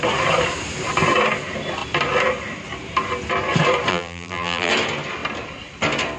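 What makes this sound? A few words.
ladle stirring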